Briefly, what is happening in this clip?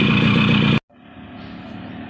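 Yamaha RX100's 98 cc two-stroke single-cylinder engine running steadily at a fast idle, a quick even putter.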